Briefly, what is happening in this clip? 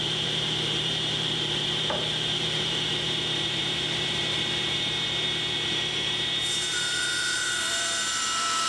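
Table saw running, its blade tilted to 45 degrees, cutting bevels along plywood panels.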